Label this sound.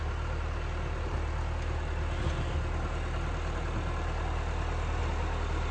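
backhoe engine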